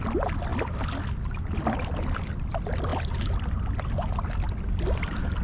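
Boat moving on a river: water splashing and trickling along the hull over a steady low rumble.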